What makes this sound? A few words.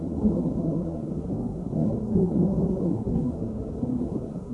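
thunder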